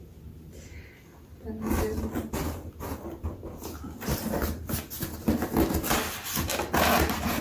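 A cardboard shipping box being opened by hand: irregular rustling, scraping and crackling of cardboard, tape and packing, starting about two seconds in and busiest near the end.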